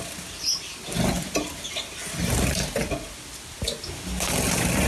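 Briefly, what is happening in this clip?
Gouldian finches bathing in a shallow plastic water bowl: short flurries of splashing and rapid wing-fluttering, with small taps and clicks of feet and beaks on the plastic rim.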